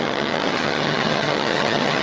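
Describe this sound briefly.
Shallow rocky river flowing over stones, a steady rushing of water.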